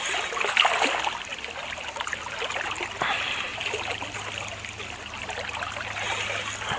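Shallow river current rippling and gurgling steadily, with a few faint ticks.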